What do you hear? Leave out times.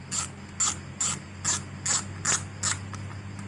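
Daiwa Bravia 2500R spinning reel's mechanism clicking as it is worked by hand.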